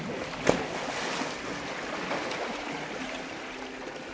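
Water sloshing and churning as a South American sea lion swims and surfaces along the pool's edge, with one sharp splash about a second in.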